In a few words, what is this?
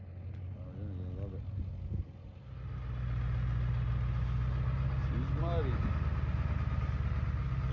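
skid steer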